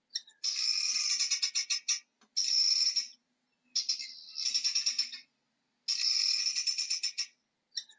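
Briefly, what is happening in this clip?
Helmeted guineafowl calling.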